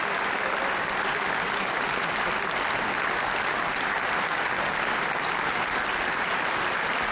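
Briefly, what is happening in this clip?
Audience applauding, a dense, even clapping that holds a steady level.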